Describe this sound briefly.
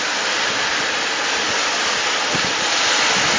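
Steady rush of sea surf, with wind gusting on the microphone.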